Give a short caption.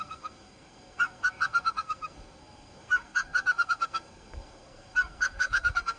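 Pale chanting goshawk calling.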